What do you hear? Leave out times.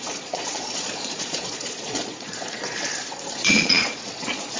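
A metal spoon scraping a thick paste out of a small bowl and stirring it through thick, simmering payasam in a large brass uruli.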